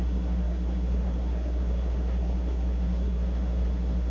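A steady low hum, unchanging in pitch and level.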